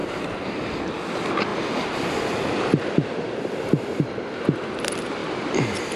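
Ocean surf washing onto the beach with wind buffeting the microphone. From about two and a half seconds in come several short low swooping sounds, each dropping in pitch.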